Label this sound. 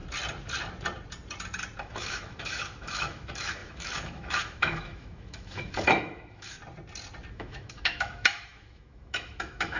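ratchet wrench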